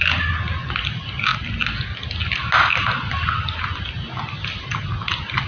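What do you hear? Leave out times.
Baby macaque biting and chewing food: faint, irregular crunchy clicks. A low steady hum runs underneath.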